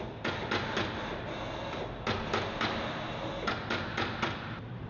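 Hammer blows on a sheet-metal aircraft skin panel clamped to a workbench: about ten sharp strikes in three quick groups of three or four.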